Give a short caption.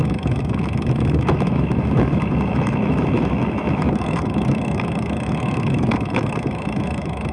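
Steady low rumble of riding a bicycle through slow car traffic: wind and road noise on a bike-mounted camera.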